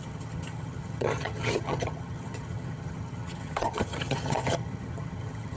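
Tarot cards being handled and shuffled on a table: a cluster of quick rustles and clicks, then a sharp tap and a second, softer one, over a steady low hum.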